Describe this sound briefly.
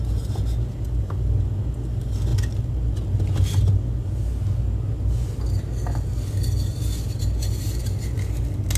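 Homemade gym chalk reform blocks (gym chalk, cornstarch, acetone and citric acid) being crushed in the hands, crunching and crumbling with crisp crackling snaps.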